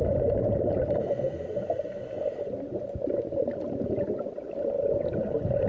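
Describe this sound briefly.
Scuba diver breathing through a regulator underwater.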